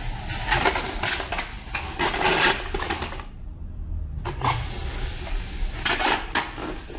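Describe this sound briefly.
Polystyrene foam packaging being handled and pulled apart: irregular rubbing, scraping and creaking of the foam, with light knocks and clinks as the dome clock is lifted out and handled.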